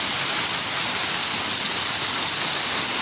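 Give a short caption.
Steady rush of a waterfall and the stream below it tumbling over boulders.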